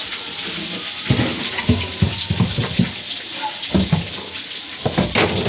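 Water running from a hose into an ice-packed freezer compartment to melt the frost, with a steady gush and several sharp knocks and clatters scattered through, the loudest near the end.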